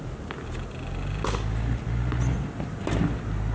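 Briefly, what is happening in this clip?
Tennis rally on a hard court.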